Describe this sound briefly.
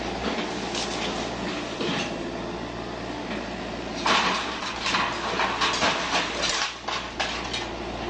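Yanmar mini excavator's diesel engine running steadily.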